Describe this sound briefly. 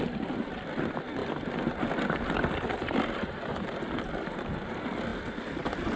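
Bicycle tyres rolling over a rough, stony trail, with frequent small knocks and rattles, and wind buffeting the microphone.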